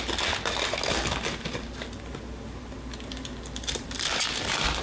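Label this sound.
card pack wrapper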